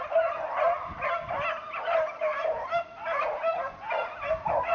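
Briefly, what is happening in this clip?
A pack of beagles in full cry: many hounds baying at once in overlapping voices without a break, the sound of the pack running a roe deer's scent.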